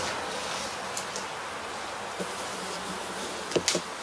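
A faint steady buzz, with a few light knocks near the end.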